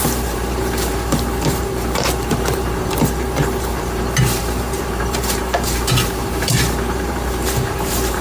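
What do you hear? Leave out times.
Light, scattered clicks and knocks of hands handling wet herbs and a metal colander and bowl in a kitchen sink.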